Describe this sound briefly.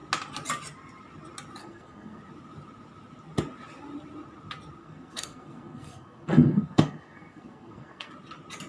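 Metal tyre lever clinking and scraping against a bicycle's steel rim as the tyre bead is levered back over the rim edge: scattered sharp clicks.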